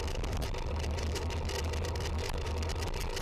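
Steady wind and road rumble on a handlebar-mounted camera's microphone as the bicycle rolls along, with motor traffic alongside.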